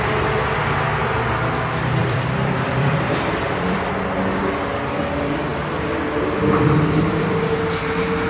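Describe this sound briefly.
Race car engines on the circuit heard from a distance: a steady low drone whose pitch drifts slowly up and down, with no car passing close by.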